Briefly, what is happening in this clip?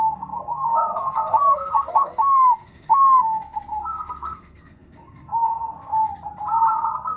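Several zebra doves (perkutut) cooing at once. Short coo phrases repeat and overlap from different birds, some higher and some lower in pitch, with brief pauses between runs.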